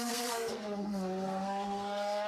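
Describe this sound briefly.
Historic race car accelerating hard up a hillclimb road and passing close by.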